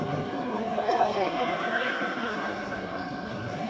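A futsal ball thumping on the court just after the start, with players and spectators shouting across an indoor sports hall.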